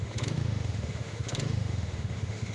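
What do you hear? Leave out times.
Modified Yamaha Lagenda 110 single-cylinder four-stroke engine, built with a 58 block, an NSR carburettor and a 3 mm jack rod, running loud with the throttle opened and closed so the revs rise and fall several times. A few short clicks sound over it.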